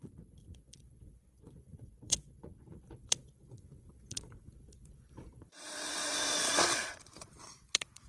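A campfire crackling with scattered sharp pops. Then a cordless power saw runs in one burst of about a second and a half, its motor pitch dipping as it cuts into firewood.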